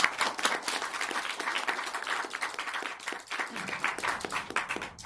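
Audience applauding: steady, dense hand-clapping.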